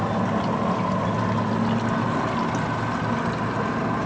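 Yamaha four-stroke outboard motor idling steadily at the dock, left running to charge a weak battery.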